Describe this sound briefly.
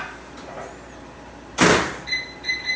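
A microwave being loaded and started: a clunk as the ceramic pot goes in.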